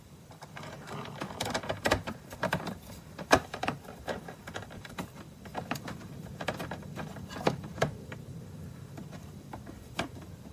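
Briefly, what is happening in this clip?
Scattered small clicks, taps and scrapes of hands fitting an aftermarket fog lamp into its plastic bumper bracket.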